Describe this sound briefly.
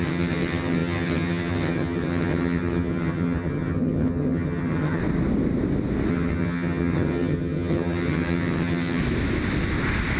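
Yamaha Ténéré motorcycle riding at steady speed on a gravel track: engine running under heavy wind rush on the helmet-mounted microphone.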